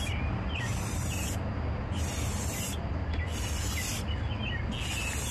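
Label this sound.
spray can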